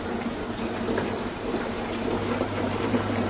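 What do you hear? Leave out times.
Cooled beer wort running from the brew kettle's tap through a clear hose and splashing into a foaming fermenting bucket: a steady trickling pour over a steady low hum.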